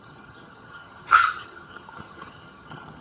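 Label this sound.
dog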